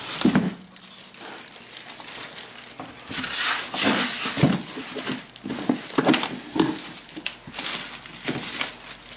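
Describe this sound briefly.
Plastic wrap and a plastic accessory bag crinkling and rustling as the packaging of an LED grow light is handled, with foam packing inserts being shifted. Irregular bursts of rustling.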